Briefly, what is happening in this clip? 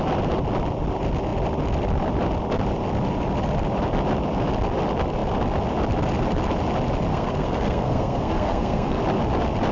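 Steady rush of wind buffeting the microphone of a motorcycle-mounted camera at road speed, with the motorcycle's engine running underneath without obvious revving.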